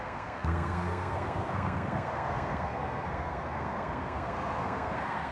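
Steady roadway traffic noise. About half a second in, a vehicle's low engine hum comes up briefly and fades over a couple of seconds.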